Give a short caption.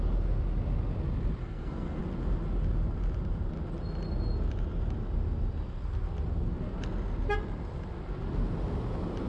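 Steady low rumble and road noise of a ride on a Segway Ninebot ES4 electric scooter with solid tyres through city traffic.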